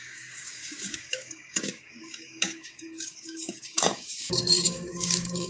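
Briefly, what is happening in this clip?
Light metallic clicks and taps of a motorcycle engine's cylinder head and parts being handled as the head is fitted down over the cylinder studs.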